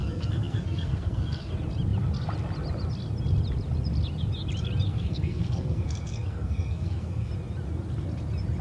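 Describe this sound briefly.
Small songbirds singing, several overlapping warbling and chirping phrases throughout, over a steady low rumble.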